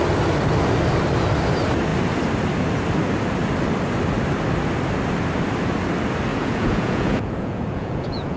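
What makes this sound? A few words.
ocean waves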